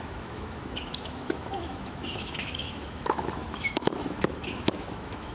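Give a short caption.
Tennis balls struck by rackets and bouncing on a hard court during a doubles rally: repeated sharp, irregular hits, with voices between the shots.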